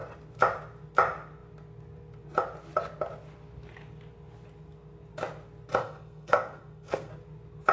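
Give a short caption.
Steel cleaver chopping red chillies and shallots on a wooden cutting board: sharp knocks coming in quick runs of two to four, with short pauses between runs.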